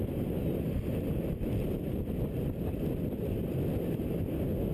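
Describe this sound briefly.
Wind buffeting a GoPro's microphone as a folding bicycle coasts fast downhill: a loud, steady, low rumble that flutters without a break.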